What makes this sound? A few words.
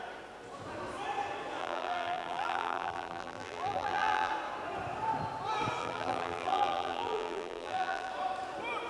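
shouting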